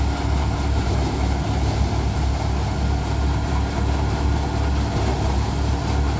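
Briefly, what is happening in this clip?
Tractor engine running steadily under load, driving a five-fan paddy thresher, with a constant low rumble and a steady hum.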